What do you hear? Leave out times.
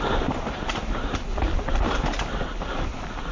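Mountain bike rattling down a rough dirt trail: tyres rolling over roots and stones, with frequent irregular knocks from the bike over the bumps.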